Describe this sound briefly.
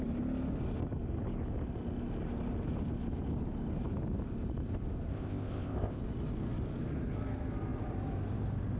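Steady rumbling noise of riding over a dirt farm lane: wind buffeting the microphone, with a low drone underneath.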